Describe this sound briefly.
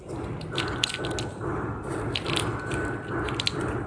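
240A automatic sugar stick-pack machine running through its fill, seal and cut cycle.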